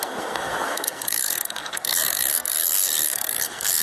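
Fixed-spool spinning reel working, a fast run of mechanical clicking and gear noise, over the rush of river water.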